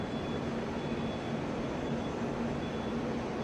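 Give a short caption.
Jet airliner engines running steadily, with a low hum and a faint high whine over the engine noise.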